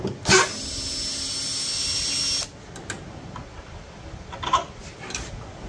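Makita cordless drill backing a screw out of a wooden table apron: a sharp knock, then the drill motor runs with a high whine for about two seconds and stops abruptly. A few short light clicks follow.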